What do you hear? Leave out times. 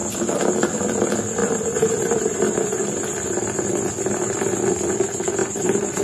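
Water poured in a thin stream into a ceramic mug, splashing and gurgling, stopping just as the pour ends. A steady high cricket trill runs behind it.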